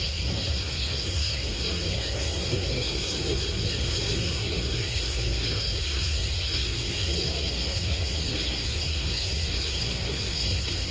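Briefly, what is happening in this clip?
Night chorus of crickets and other insects: a steady, high-pitched pulsing trill that holds unchanged throughout, over a low steady hum.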